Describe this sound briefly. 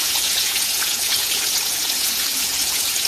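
Breaded whole catfish deep-frying in hot oil in a saucepan: a steady sizzle full of fine crackles.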